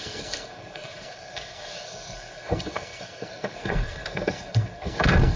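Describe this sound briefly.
A person moving about and climbing onto a bed platform inside a pickup truck's camper shell: scattered knocks, thumps and rustling of clothing and bedding.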